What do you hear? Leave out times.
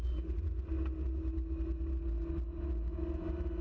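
Marcos race car's engine at racing speed, heard from inside the cockpit over a heavy low rumble. The engine note climbs through the revs again and again, with short breaks at the gear changes.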